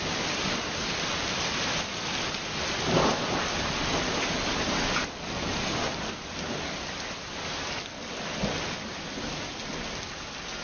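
Heavy rain pouring steadily during a severe thunderstorm, a dense even hiss with a brief louder swell about two and a half seconds in.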